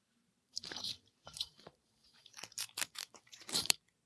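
Pet rabbit chewing and crunching food: irregular runs of crisp clicks with short silent pauses, the densest run near the end.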